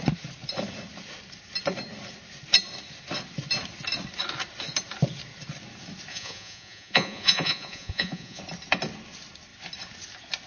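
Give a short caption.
Scattered clicks, taps and clinks of metal tow-hitch hardware handled by hand as the hitch sidearm nuts are fitted loosely onto the frame-rail bolts.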